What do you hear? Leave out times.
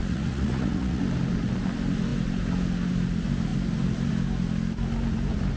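City road traffic: vehicle engines running close by with a steady low hum, no single pass standing out.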